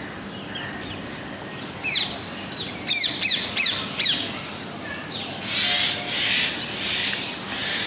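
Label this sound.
parakeet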